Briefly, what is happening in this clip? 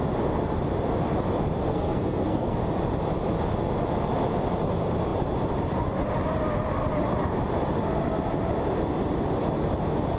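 Onboard sound of a Bonestock race car at speed on an oval: a loud, steady rumble of engine, wind and road noise.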